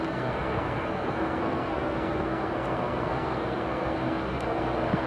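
Boeing 787-8 Dreamliner's twin turbofan engines running steadily as the airliner rolls slowly along the runway: an even rush of jet noise with a constant low hum under it.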